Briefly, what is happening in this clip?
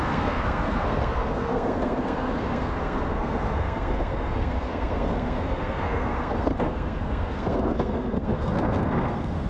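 Steady rushing noise of wind buffeting the microphone and wheels rolling over pavement while riding an electric skateboard.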